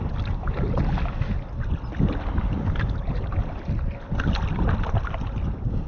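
Wind rumbling on an action camera's microphone aboard a kayak, with water splashing and dripping from slow paddle strokes.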